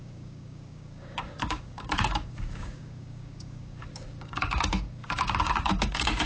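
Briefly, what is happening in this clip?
Typing on a computer keyboard to enter a terminal command: a few scattered keystrokes.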